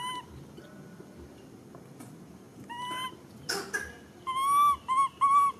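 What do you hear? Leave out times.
Infant long-tailed macaque crying: a series of short, plaintive coo calls that rise and fall in pitch, coming singly or in quick runs of two to four.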